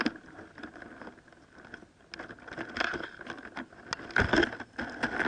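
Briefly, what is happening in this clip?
Lace monitor's claws scraping and tapping on the clear plastic box around the camera, and rustling dry leaf litter as it moves, in irregular bouts with a few sharp clicks.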